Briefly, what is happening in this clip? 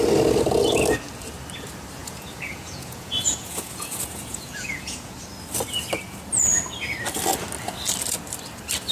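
ESEE RB3 knife shaving long curls off a soft pine stick.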